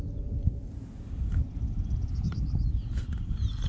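Wind rumbling on the microphone, a low, unsteady noise, with a few faint bird chirps near the end.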